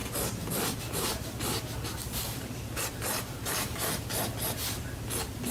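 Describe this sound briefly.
Mechanical pencil sketching on sketchbook paper.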